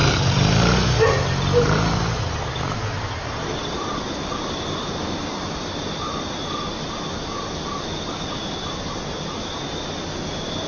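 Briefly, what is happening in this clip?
Night insects, crickets, trilling steadily.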